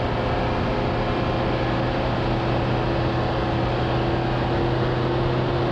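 1983 Mercedes 240D's four-cylinder diesel engine running steadily while driving, heard from inside the cabin along with road noise; the engine note drops slightly near the end.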